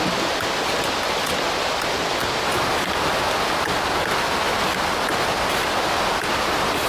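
Paper pages of a traveler's notebook turned by hand: faint, irregularly spaced soft ticks as each page flips over, over a low steady hiss.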